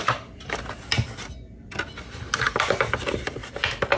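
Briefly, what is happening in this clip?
Thin plastic sheeting crinkling and scraping against a transmission clutch drum as hands push a piston and its lip seal down past it. It is a rapid, uneven run of small clicks and rustles with a few short pauses.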